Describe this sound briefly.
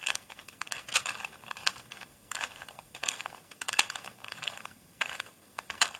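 Plastic clicking and scraping of a 2x2 V-Cube's layers being turned in quick groups of moves with short pauses between them, as the last corner is twisted into place.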